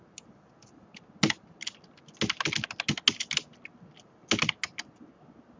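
Typing on a computer keyboard: a series of separate key clicks, with a quick run of keystrokes in the middle and a short burst of them near the end.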